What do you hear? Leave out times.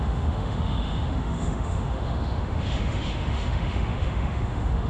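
Wind buffeting the microphone, a steady noise heaviest at the low end, with short bird chirps scattered through it.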